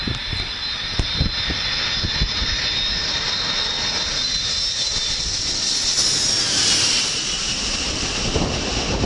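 Boeing 747SP's four turbofan engines passing low overhead on landing approach. A high fan whine over a broad rush grows louder, then drops sharply in pitch about six seconds in as the jet goes over. Wind buffets the microphone near the start and end.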